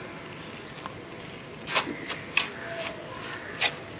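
Hand stirring dry flour in a stainless steel bowl: soft dry rustling with several short sharp ticks as the fingers scrape the steel.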